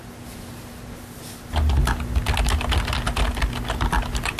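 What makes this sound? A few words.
keyboard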